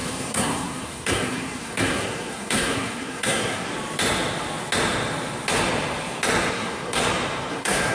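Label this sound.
hammer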